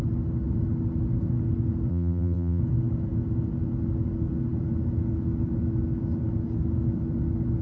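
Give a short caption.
Airliner cabin noise heard from a window seat during the climb: a steady, loud drone of engines and airflow with a low rumble and a couple of constant humming tones.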